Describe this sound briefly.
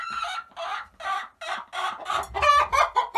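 A hen cackling.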